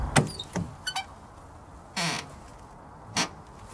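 A car's idling engine cuts out just as it begins. Then come several sharp metallic clicks, like keys and the door latch, and two short knocks and rustles as the car door is opened and the driver climbs out.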